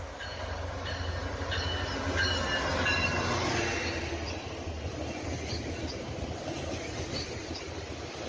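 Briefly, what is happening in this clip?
GO Transit MPI MP54AC diesel locomotive approaching and passing at speed.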